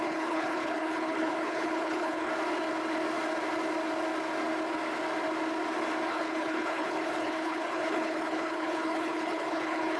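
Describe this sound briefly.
Steady machinery hum of a BC Ferries Salish-class ferry: a constant loud drone with a low tone and overtones above it, unchanging throughout.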